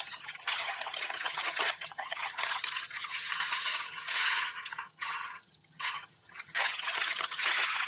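Loose plastic LEGO pieces clattering and rattling against each other and the table in a dense, continuous rush, with a short lull about five and a half seconds in.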